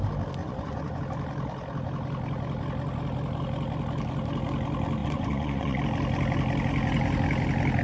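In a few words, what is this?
car exhaust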